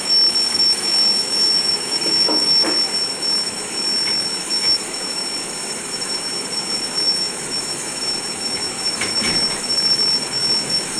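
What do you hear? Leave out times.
Cornflour-coated potato fries sizzling in hot oil in a steel karahi as handfuls of raw strips are dropped in.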